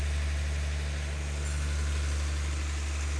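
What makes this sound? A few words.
diesel train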